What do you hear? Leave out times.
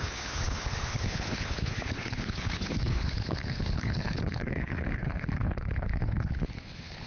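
Waterfall pouring down directly onto the camera and the person under it, a loud, dense rush of pelting water.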